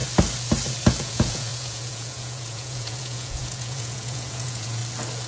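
Sliced bell peppers, onion and garlic sizzling steadily in hot olive oil in a frying pan on high heat. Four quick knocks in the first second and a half as the vegetables are stirred.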